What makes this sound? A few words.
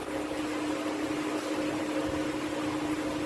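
machine hum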